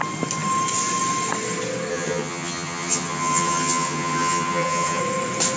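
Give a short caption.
Automatic car wash machinery running: a steady mechanical noise with spraying water, a thin steady tone that comes and goes, and a few sharp clicks.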